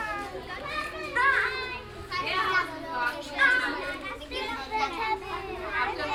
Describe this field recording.
In the morning shortly before noon at a kindergarden. Kids gathering in a row while others play in the sand outside. A group leaving for lunch waving good bye. soundmap d - social ambiences and topographic field recordings